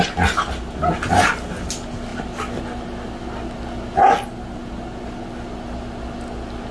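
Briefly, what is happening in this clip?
Two dogs play-fighting.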